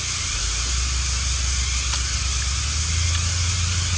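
Steady background hiss with a low hum underneath that grows a little stronger about half a second in; no distinct event, only a faint tick around the middle.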